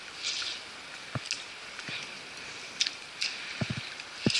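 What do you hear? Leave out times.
Spinning fishing reel being cranked in short bursts of fine, fast ticking, with two sharp clicks and a few soft low taps.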